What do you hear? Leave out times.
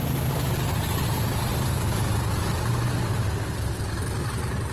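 Diesel locomotive hauling a train away: the engine's deep hum and a high whistle fade steadily as it recedes, and the whistle slides slowly down in pitch.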